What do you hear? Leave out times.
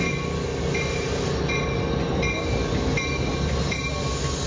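Grade-crossing bells dinging steadily.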